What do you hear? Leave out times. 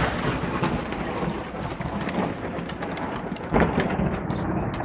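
A very close lightning strike.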